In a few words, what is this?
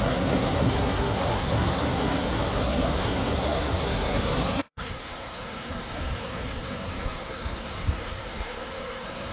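floodwater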